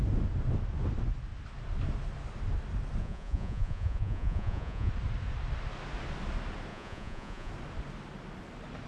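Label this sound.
wind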